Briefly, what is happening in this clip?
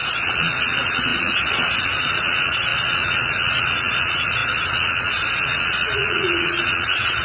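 Steady, even hiss with no change in level, with a faint, short squeak now and then.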